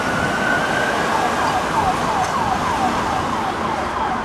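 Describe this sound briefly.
Police SUV siren (Ford Police Interceptor Utility) finishing a slow rising wail.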